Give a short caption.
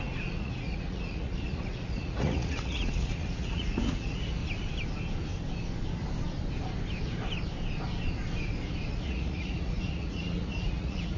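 Ducklings peeping.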